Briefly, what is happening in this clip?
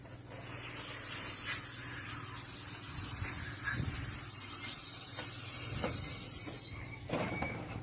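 Water hissing from a garden hose spray nozzle as a butchered quail carcass is rinsed.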